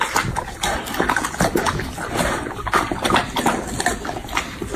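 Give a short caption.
Two golden retrievers chewing and biting into watermelon slices.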